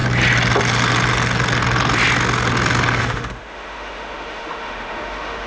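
A hand-held pneumatic drill runs steadily against a railway sleeper for about four seconds, with a low hum under it, then cuts off suddenly. A quieter, even rush of flowing river water follows.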